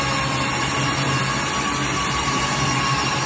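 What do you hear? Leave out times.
Steady mechanical hum with a constant rushing hiss and faint whining tones from a running plumbing or heating installation.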